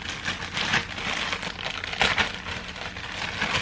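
Crinkly packaging rustling and crackling as it is handled, with louder crackles about one second and a little over two seconds in.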